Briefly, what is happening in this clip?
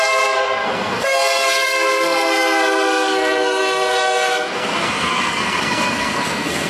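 Freight train passing.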